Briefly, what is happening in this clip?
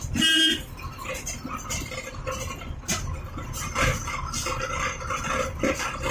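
Diesel engine of an MSRTC Leyland bus running under the cab, with rattling from the cab fittings.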